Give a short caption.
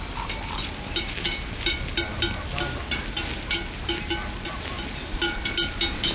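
Flock of sheep grazing: many small crisp clicks and crunches from the animals cropping grass and stepping on the frosty ground, with short clinks of bells that recur at the same few pitches.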